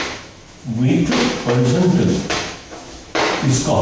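A man speaking in short phrases while writing on a blackboard, with chalk knocking and scraping against the board.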